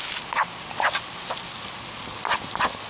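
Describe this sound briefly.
Bacon, mushrooms and butter frying in a small pan: a faint steady sizzle with scattered sharp pops and clicks as the food is stirred with a wooden spatula.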